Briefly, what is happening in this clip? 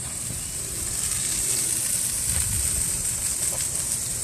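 Garden hose spray nozzle hissing steadily as water is sprayed onto a gypsy colt.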